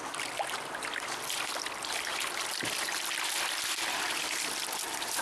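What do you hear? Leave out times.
River water running and lapping against a drift boat while a trout is played and brought to the net.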